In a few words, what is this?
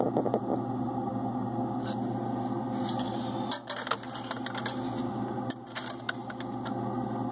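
machine hum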